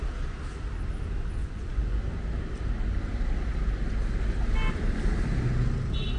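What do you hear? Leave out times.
Street traffic: cars and a coach running and moving slowly past close by, a steady low rumble with a few short high chirps.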